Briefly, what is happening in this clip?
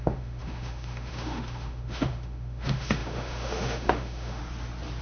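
Handling of a cardboard hat box and a felt cowboy hat: scattered light taps, rustles and scrapes as the hat is lifted out and the box moved.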